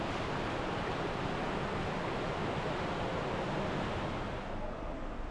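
Steady rush of water on a water slide, an even loud hiss whose high end thins out about four and a half seconds in.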